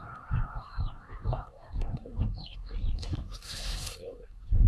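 Chickens clucking and chirping, over repeated low thumps, with a brief hiss about three and a half seconds in and a louder thump near the end.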